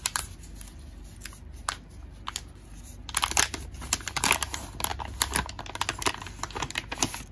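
Black plastic mystery-card pack being opened by hand: the bag and the clear plastic wrapping inside crinkle and tear. A few scattered crackles at first, then dense crinkling from about three seconds in.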